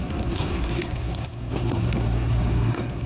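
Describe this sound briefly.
Gloved hands working a ribbed serpentine belt around the alternator pulley: a few light clicks and scuffs of rubber belt against pulleys and brackets, over a steady low hum.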